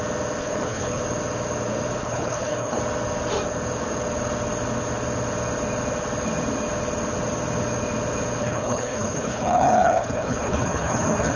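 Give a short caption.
CNC vertical mill running steadily, drilling holes in a billet aluminium engine block, with a steady spindle whine over the machine hum. Late on there is one brief, louder squeal.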